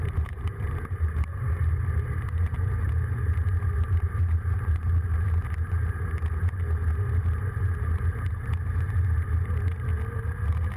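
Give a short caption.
Steady drone of a moving vehicle's engine with a heavy low rumble and road noise, heard from a camera mounted on the vehicle.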